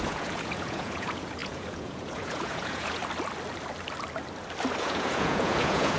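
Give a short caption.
Ocean waves washing on a shore.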